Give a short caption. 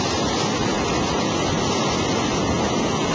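Steady rushing noise of breaking surf mixed with wind on the microphone.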